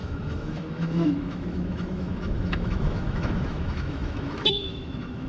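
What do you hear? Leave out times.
Zero SR/F electric motorcycle rolling slowly, heard as a low rumble of wind and road noise with a faint steady whine from its electric motor.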